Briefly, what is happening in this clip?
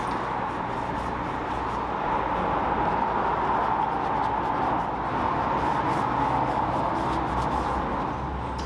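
Gloved hand scrubbing soapy foam on a car's plastic front grille, with faint scattered rubbing ticks over a steady background hiss that is the loudest thing heard.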